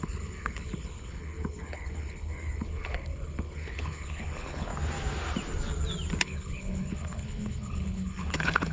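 Birds calling in open country: scattered short calls, with a louder, harsher burst of calls near the end and one sharp click about six seconds in.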